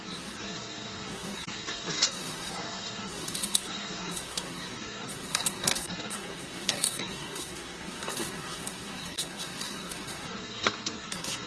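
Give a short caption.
Pump on a fuel filtration cart running with a steady hum. Scattered metallic clicks and knocks from hoses and fittings being handled sit over it.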